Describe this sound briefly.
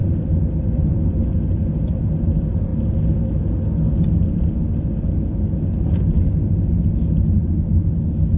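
Car engine and road noise heard from inside the cabin.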